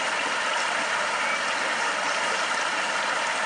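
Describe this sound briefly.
Steady, even rushing of water, unchanging throughout.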